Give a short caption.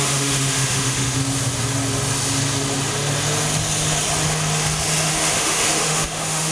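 Engine of a water jetpack's floating pump unit running steadily, its note shifting in pitch a few times as the throttle changes, over a constant rushing hiss of water jets spraying.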